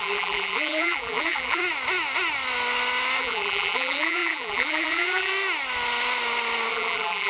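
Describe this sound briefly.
Traxxas Slayer 4x4 RC truck's nitro engine, heard from a camera on the chassis, revving up and easing off over and over as the truck is driven, with short stretches of steady running between.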